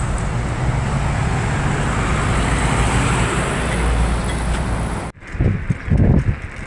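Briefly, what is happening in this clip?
Road traffic passing close by with wind noise on the microphone, a steady rumble of cars and tyres.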